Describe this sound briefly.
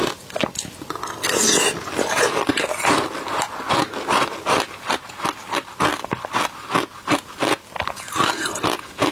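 Close-up biting and chewing of ice in passion fruit juice: dense, rapid crisp crunches and cracks, with no pause.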